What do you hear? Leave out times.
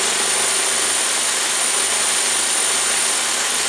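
A mains electric drill spinning a flycutter across an aluminium bar, running with a steady high whine.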